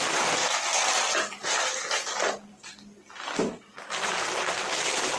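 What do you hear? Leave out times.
Plastic courier mailer bag crinkling and rustling as it is cut open with scissors and handled.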